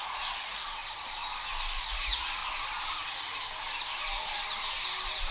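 A flock of birds calling, many short overlapping calls at once. A low rumble runs underneath and swells into a thump near the end.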